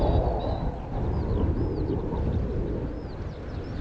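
Outdoor field ambience: a steady low wind rumble with faint birdsong, a string of short whistled notes that rise and fall.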